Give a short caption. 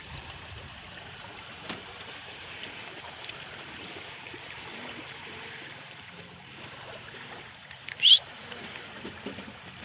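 Steady hiss of wind and water at the shore.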